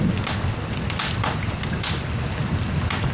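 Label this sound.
crackling noise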